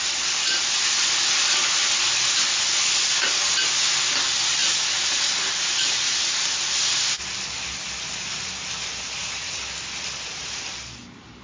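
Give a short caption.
Chicken and onions sizzling loudly as they stir-fry in a wok.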